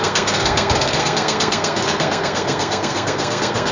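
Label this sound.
machine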